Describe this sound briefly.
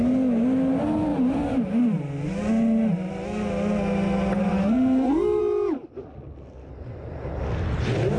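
Onboard sound of a 5-inch FPV freestyle quadcopter: its four Hypetrain Le Drib 2450kv brushless motors and Dal Cyclone 5050 props whining, the pitch swooping up and down with every throttle punch. The whine drops away briefly at throttle chops.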